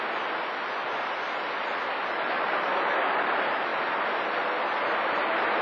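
Steady static hiss from a CB radio receiver tuned to channel 28, with no station coming through the noise.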